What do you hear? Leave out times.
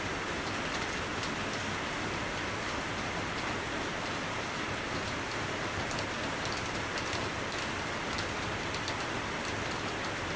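Steady rainfall, a dense even hiss with many small drop ticks in it; no thunder is heard.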